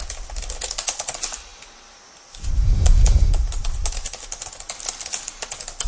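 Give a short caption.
Computer keyboard typing in quick, irregular keystrokes.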